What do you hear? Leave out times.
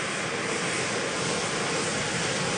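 Embraer E-Jet airliner's twin turbofan engines running at taxi power: a steady loud rush with a faint whine.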